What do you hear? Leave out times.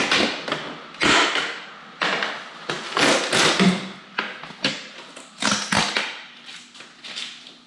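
Workshop disassembly noise: irregular clicks, knocks and plastic rattles of hand tools, fasteners and motorcycle fairing panels as a sport bike is stripped down, with a few longer stretches of clattering and scraping.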